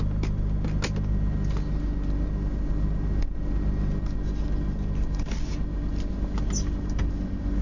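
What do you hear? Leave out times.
Scattered clicks and knocks.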